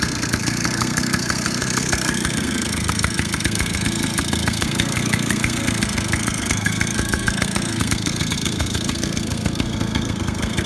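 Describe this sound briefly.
Motobécane Mobylette AV89 moped's small single-cylinder two-stroke engine idling steadily with a rapid, even beat.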